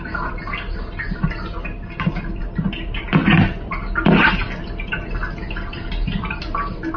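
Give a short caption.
Metal spoon stirring and mashing thick, wet wheat batter in a terracotta bowl, with a continuous squelching, sloshing sound.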